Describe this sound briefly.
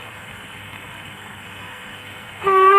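Model steam locomotive sound: irregular short bursts of steam hiss.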